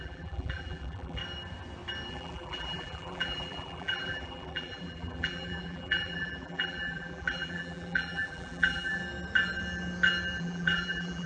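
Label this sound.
train bell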